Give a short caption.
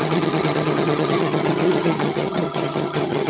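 CNY E900 computerized embroidery machine stitching a design.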